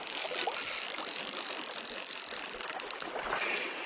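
Spinning reel being cranked, giving a steady high whine for about three seconds, over the rush of shallow river water.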